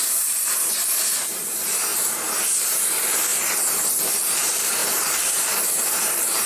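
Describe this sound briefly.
Oxy-acetylene torch flame hissing steadily as it heats a gravity ingot mold, with a couple of brief dips in loudness.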